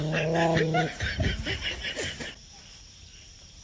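A low held growl lasting about a second, then short snickering laughter; the last second and a half is quieter.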